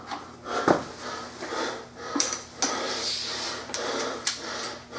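Handling noises from an electric pressure washer and its hose: a few sharp clicks and knocks, with a stretch of rustling and scraping in the middle as the hose is moved about.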